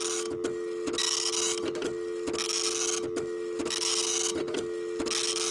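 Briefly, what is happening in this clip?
Telephone line dial tone after the call is hung up, a steady two-note hum.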